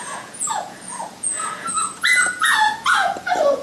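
Small dog whimpering, scared to come down the stairs: a string of short high whines, about two or three a second, each dropping in pitch, faint at first and louder from about halfway.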